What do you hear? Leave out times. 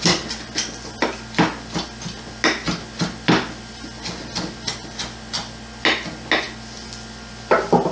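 Kitchen knife chopping fresh mint on a wooden cutting board.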